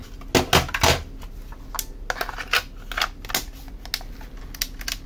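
Sharp plastic-and-metal clicks and clacks from handling a Sony WM-EX674 cassette Walkman: a cassette handled in its open metal lid, the lid closed and the front buttons pressed. The loudest clicks come about half a second in, followed by lighter scattered clicks.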